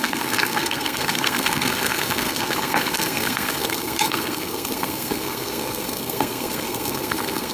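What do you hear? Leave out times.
Bulgogi stew simmering in an enamelled cast-iron pot, a steady bubbling crackle.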